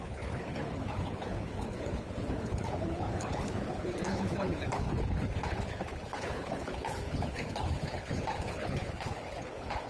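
A carriage horse's hooves clip-clopping on an asphalt street as a horse-drawn carriage passes, the hoofbeats loudest about halfway through and thinning out near the end.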